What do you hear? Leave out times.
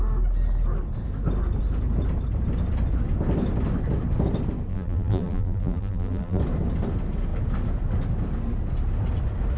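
Moving vehicle's ride noise: a steady low rumble with frequent rattles and knocks, as over a rough road.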